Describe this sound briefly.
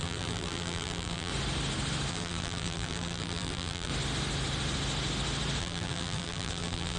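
Helicopter in flight heard from inside the cabin: the engine and rotor make a loud, unchanging drone with a strong low hum underneath.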